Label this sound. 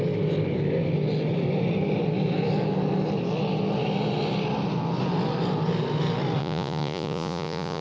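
hydroplane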